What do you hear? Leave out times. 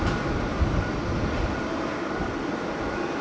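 Jet engines of a Boeing 737 at takeoff power.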